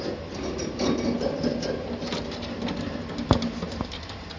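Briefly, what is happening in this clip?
A budgerigar's beak and feet making small clicks and scratches on the wire bars of its cage.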